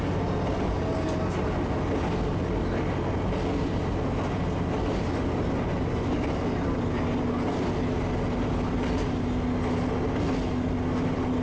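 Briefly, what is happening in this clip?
Diesel railcar running along single track, engine droning steadily with wheels clicking over the rails.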